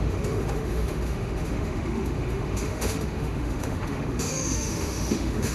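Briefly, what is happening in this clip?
Automated pressure filling line for liquid soap and detergent running: a steady mechanical din from the filler and conveyor, with scattered clicks and knocks.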